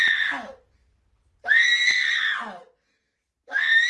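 A person screaming in anger three times, each scream about a second long, high and held, then dropping in pitch at the end.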